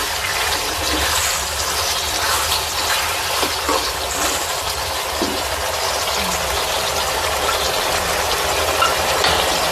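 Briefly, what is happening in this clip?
Marinated chicken pieces sizzling as they fry in oil in a pan, with a spatula scraping and knocking against the pan now and then.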